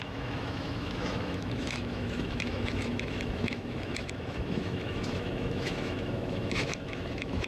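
Footsteps crunching and clicking over splintered wood and rubble, a few sharp clicks scattered through and several close together near the end, over a steady low engine drone.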